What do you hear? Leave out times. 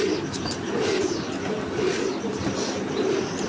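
Hand-milking a cow.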